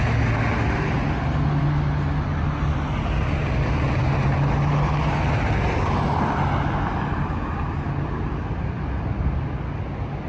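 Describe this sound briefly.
Road traffic: cars passing one after another, tyre and engine noise swelling and fading in waves.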